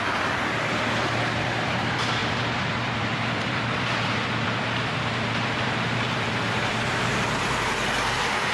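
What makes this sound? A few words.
harvester engine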